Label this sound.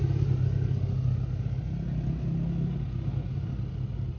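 vehicle engine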